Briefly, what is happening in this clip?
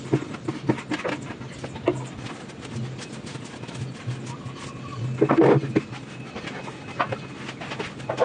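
Scattered knocks and bumps.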